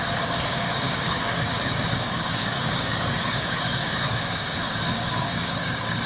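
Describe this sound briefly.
SK-5 Niva combine harvester running under load while harvesting wheat.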